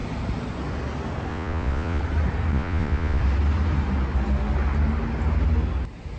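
Street traffic: a motor vehicle passing close, its low rumble with a steady engine hum growing louder over a few seconds, then breaking off suddenly about six seconds in.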